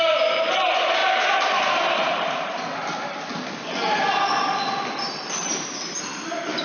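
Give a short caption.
A basketball game on a wooden sports-hall court: a ball bouncing and feet on the floor, with players' unintelligible shouts echoing in the hall.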